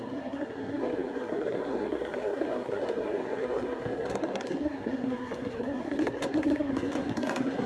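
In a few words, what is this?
blender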